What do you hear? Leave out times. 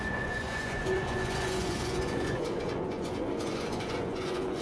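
Freight train's boxcars and tank cars rolling past close by: a steady rumble and clatter of steel wheels on the rails.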